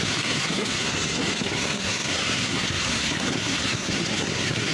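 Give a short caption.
Microlight aircraft's engine and propeller running steadily at cruise power, mixed with rushing wind in the open cockpit.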